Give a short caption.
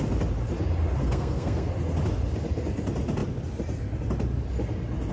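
Loaded BNSF intermodal freight train passing close by at speed: a steady low rumble of steel wheels on rail, with several short high-pitched wheel squeals along the way.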